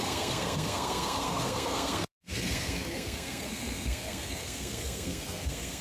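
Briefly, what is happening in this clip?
Steady rush of running water.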